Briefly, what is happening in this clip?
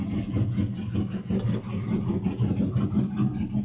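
A vehicle engine running steadily.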